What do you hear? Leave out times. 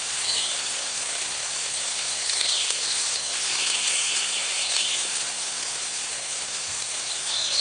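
Songbirds singing in spring woodland over a steady background hiss.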